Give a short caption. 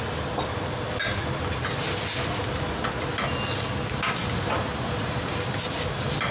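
Wooden spatula stirring a thick milk, milk-powder and ghee mixture in a non-stick kadhai, giving soft scattered knocks and scrapes against the pan.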